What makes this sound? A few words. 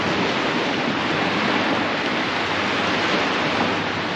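surf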